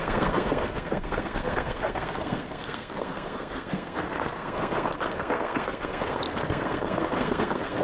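Mountain bike rolling down a snowy, rooty singletrack: tyres on snow and dirt with a steady run of small clicks and rattles from the bike, and wind on the microphone.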